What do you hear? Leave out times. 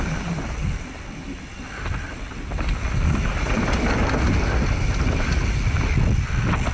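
Mountain bike riding a dirt trail: tyre and frame rattle over the ground, with wind on the microphone.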